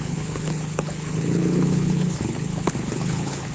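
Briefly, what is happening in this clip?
Heavy rain falling steadily, with scattered sharp drop ticks.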